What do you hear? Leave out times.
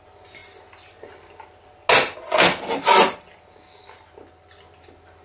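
Ceramic plates being handled.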